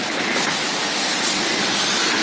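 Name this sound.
room tone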